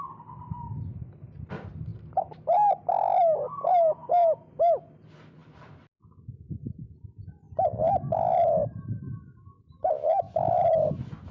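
Spotted dove cooing in the 'kuk 3' style: a run of short coos about two and a half seconds in, then two more phrases of two quick notes followed by a longer, drawn-out coo.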